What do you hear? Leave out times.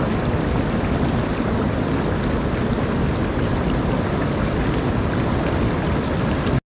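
Shallow stream water flowing and rippling over stones, a steady even rush.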